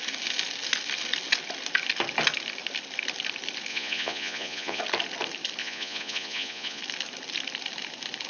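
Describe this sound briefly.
Eggs and corn frying in a skillet on a two-burner propane camp stove: a steady crackling sizzle, with a few sharp taps of a spatula against the pan now and then.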